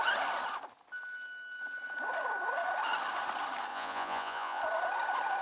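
Electric motor and gears of a WLtoys 10428 RC car whining as it drives over rough dirt, the pitch rising and falling with the throttle. Behind it runs a steady thin high whine, and the sound drops out briefly about half a second in.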